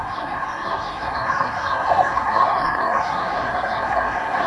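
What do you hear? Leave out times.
Southern Class 313 electric multiple unit approaching, its running noise on the rails growing steadily louder. Birds chirp and twitter over it.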